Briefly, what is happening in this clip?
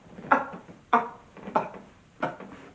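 A man laughing hard: a quick run of laughs.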